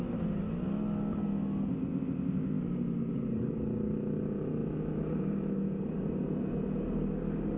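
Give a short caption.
Kawasaki ZX-6R 636 inline-four sportbike engine and exhaust cruising at steady revs, from the rider's seat. The pitch holds fairly even, with small dips as the bike eases off.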